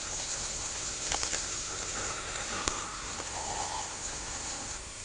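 Steady rushing of water from a small spring running into a rocky creek pool, with a high insect drone over it. A couple of faint bird calls come in the middle.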